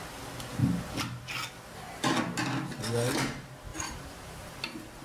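Metal scraping and clinking in irregular bursts as a sheet-steel coolant pipe is worked and pulled loose from the top of a bare Toyota 2C diesel engine block.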